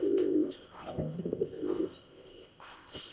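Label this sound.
pigeon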